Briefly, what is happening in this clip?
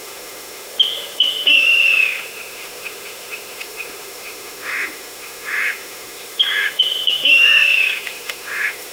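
Water rail calling in four bouts. Each bout is a few sharp high notes running into a squeal that falls in pitch.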